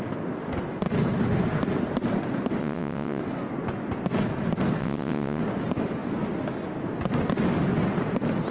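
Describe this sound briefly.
Aerial fireworks display.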